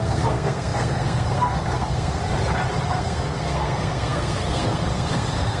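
Steam train rolling slowly past on the adjacent track, an SECR-liveried locomotive and Pullman coaches, its wheels rumbling and clicking over the rail joints with a few brief squeals. A standing BR Standard 5MT steam locomotive hisses steam under it.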